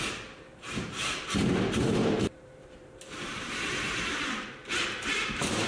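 Cordless drill-driver run in a series of short bursts, with a steadier run about three and a half seconds in, driving screws to fasten metal conduit to the wall.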